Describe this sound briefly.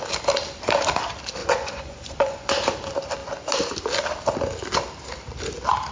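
Clear red slime with small foam beads being pulled and scraped by hand out of a plastic jar.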